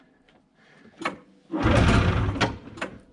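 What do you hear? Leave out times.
1990 Yamaha V-Max 540 snowmobile being pull-started.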